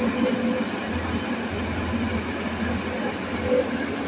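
Tata Hitachi hydraulic excavator at work: its diesel engine runs in a steady drone, with a faint whine that comes and goes.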